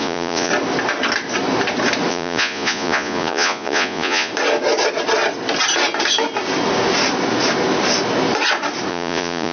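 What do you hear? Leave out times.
Hand scraping and scrubbing on the steel inside a commercial charbroiler, rasping strokes with scattered knocks of metal, as built-up grease is scraped off.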